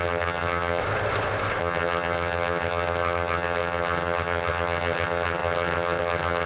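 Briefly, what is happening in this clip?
Vertical milling machine running steadily, its roughing end mill taking a flattening cut across the top corner of a 1¼-inch square metal bar.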